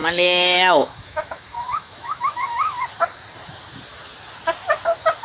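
Hens clucking softly: a run of short rising notes about one and a half seconds in, then a few short clucks near the end.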